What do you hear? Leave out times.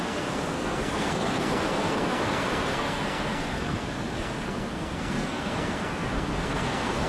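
Small waves breaking and washing up a sandy beach at close range.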